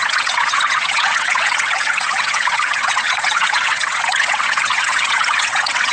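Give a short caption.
Small stream running: a steady, light trickle of water with a bright, fine-grained splashing and hardly any deep rush.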